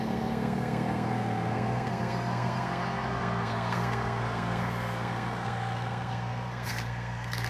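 A motor engine running steadily with a low, even hum that eases slightly in level. Two faint ticks come near the end.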